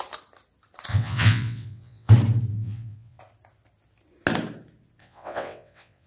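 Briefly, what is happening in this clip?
Yellow plastic Kinder Surprise capsule handled close to the microphone: about a dozen separate knocks, clicks and creaks as it is squeezed and pried open, with rustling of the wrapped toy parts inside.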